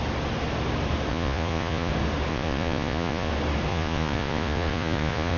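Steady rushing of water-damage drying equipment, red air movers blowing and a commercial dehumidifier running, with a constant low hum underneath.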